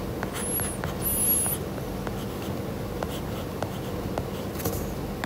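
Stylus tip tapping and sliding on a tablet's glass screen during handwriting: faint, irregular small clicks, with a brief faint high squeak about one and a half seconds in.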